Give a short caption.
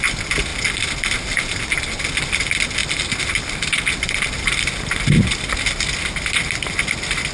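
Muffled underwater sound picked up by a camera in its waterproof housing beneath the sea: scattered small clicks and crackles.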